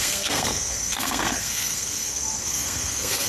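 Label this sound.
insects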